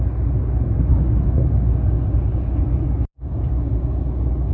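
Steady low rumble of a red electric freight locomotive standing on the line, heard outdoors. The sound drops out for a moment about three seconds in, then carries on the same.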